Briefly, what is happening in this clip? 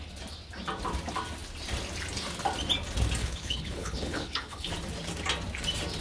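Canaries and European goldfinches bathing in a shallow water tray: wings flapping and fluttering in irregular bursts, with scattered short chirps.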